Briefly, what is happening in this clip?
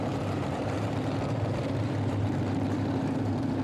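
Demolition derby car engines running loud and rough, idling and revving unevenly as the cars roll out one after another.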